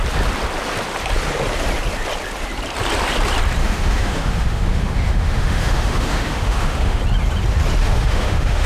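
Wind rumbling on the microphone over small waves washing in the shallows, with a louder rush of noise about three seconds in.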